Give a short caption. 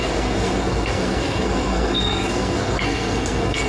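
A wooden spatula scrapes and taps now and then against a non-stick kadhai as soaked sabudana is stirred in ghee, over a steady background noise from the running induction cooktop.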